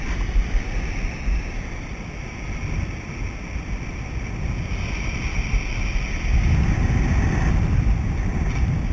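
Wind on the microphone over the steady wash of sea swell against a rocky cliff base. A low rumble grows stronger about two-thirds of the way through.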